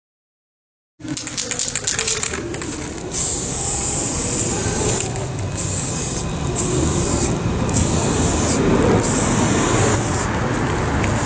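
Aerosol spray-paint can: a couple of seconds of rattling, then about five hissing sprays, each a second or so long with short gaps between them.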